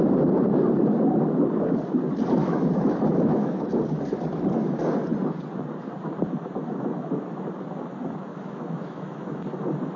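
Rumble of a six-pound cast pentolite shaped-charge blast under a freight car's axle, loudest at the start and fading over several seconds, with scattered crackles through it.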